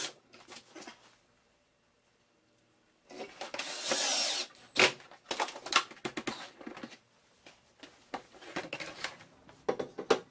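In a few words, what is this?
cordless drill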